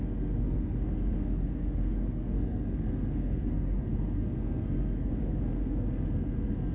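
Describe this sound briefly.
Steady in-flight cabin noise of an Airbus A320-200 heard from inside the cabin: a dense, even low rumble of engines and airflow, with a faint steady high whine above it.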